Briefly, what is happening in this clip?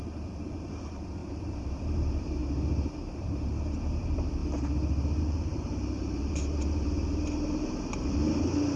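Maruti Alto engine running at a steady fast idle of about 1600 rpm, heard as a low rumble.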